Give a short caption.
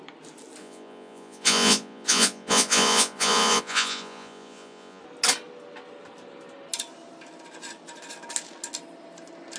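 Clatter of parts and tools while a drum sander is assembled.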